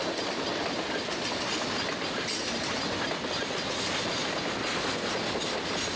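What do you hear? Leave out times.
A long string of freight gondola cars rolling past, their steel wheels running on the rails with a steady rumble and a continuous stream of clicks.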